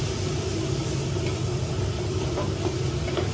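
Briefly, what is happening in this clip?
Eggplant and egg sautéing in a pan: a steady sizzle with a few light clinks of the utensil as it is stirred, over a steady low hum.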